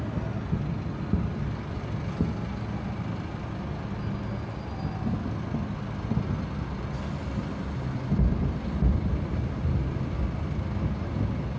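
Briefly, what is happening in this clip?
Distant aerial firework shells bursting: several booms at irregular intervals.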